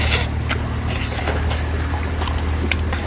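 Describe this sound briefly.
Close eating sounds: wet chewing and lip smacks and the crack of cooked sand lobster shell being peeled by hand, heard as scattered sharp clicks over a steady low rumble.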